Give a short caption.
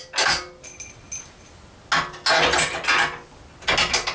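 Socket ratchet wrench clicking in repeated short bursts as bolts are turned, with pauses between and a few sharp knocks of metal tools.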